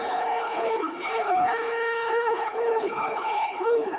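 A woman's loud voice drawn out into two long held notes, as if chanting or calling out, with other voices of the crowd around it.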